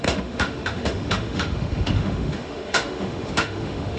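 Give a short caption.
Hand hammer striking a thin iron rod on a small anvil as it is forged into a ring.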